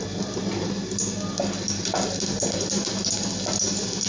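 Garlic cloves frying in a little hot oil in a stainless steel pot: a light sizzle with scattered sharp crackles and pops starting about a second in. A spatula stirs the garlic in the pot near the end.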